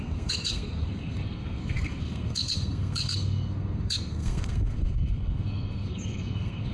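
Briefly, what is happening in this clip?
Common grackle giving about seven short, sharp chack calls at irregular intervals, with fainter chirps of other birds behind.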